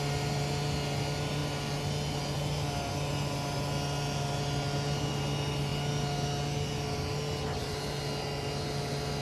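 SurfPrep 3x4 rectangular-pad sander with a foam-backed abrasive, held by a cobot arm, running steadily as it sands an MDF cabinet door panel in circular passes. It makes an even, unchanging hum.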